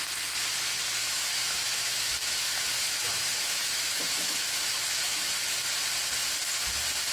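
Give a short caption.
Chopped onion and celery hitting hot oil in a frying pan.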